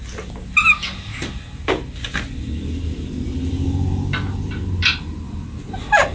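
A few light clicks and taps, one with a brief ring, as a powder-coated cast lead bullet is handled and set onto the ram of a bullet sizing press, over a faint low hum.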